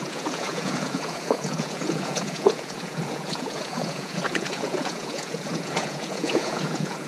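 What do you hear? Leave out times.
Small waves lapping against a rocky shoreline, with wind on the microphone, and a few sharp ticks scattered through it.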